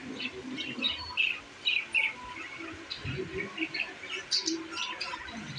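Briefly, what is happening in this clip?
Budgerigars chattering: a dense, continuous run of short chirps and squawks.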